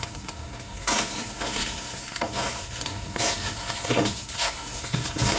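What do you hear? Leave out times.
Goats feeding from a wooden trough: irregular knocks and rustles as they root in the grain.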